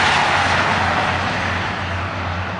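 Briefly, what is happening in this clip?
Distant EMD diesel locomotives running with a steady low drone.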